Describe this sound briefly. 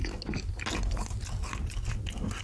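Close-up mouth sounds of biting into and chewing an Orion Choco Pie, a chocolate-coated cake sandwich with a marshmallow filling: irregular soft clicks and smacks.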